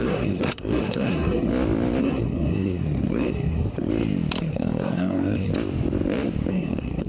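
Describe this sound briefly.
KTM 305 SX-F dirt bike with an HT Racing big-bore kit, a single-cylinder four-stroke, ridden hard off-road, its revs rising and falling constantly through the gears and corners, with scattered sharp clicks from the trail.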